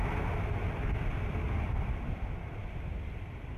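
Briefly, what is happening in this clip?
KC-135 Stratotankers' CFM56 turbofan engines running, a steady jet rumble and hiss. The sound changes abruptly a few times.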